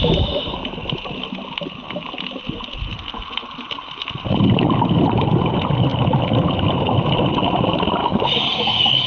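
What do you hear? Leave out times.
Scuba diver breathing through a regulator underwater.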